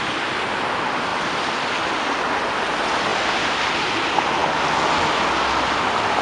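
Steady wash of city street traffic, mostly tyre and engine noise, with a vehicle's low engine hum growing near the end.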